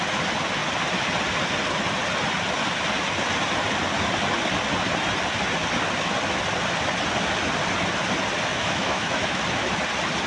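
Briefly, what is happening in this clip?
Waterfall: a sheet of water pouring into a foaming pool, a steady, unbroken rush of splashing water.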